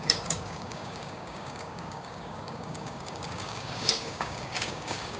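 A few short, sharp clicks and taps from hand work with a caulking gun and silicone cartridges while a bead of silicone is run: a quick pair just after the start, a louder click about four seconds in, then a few lighter ticks.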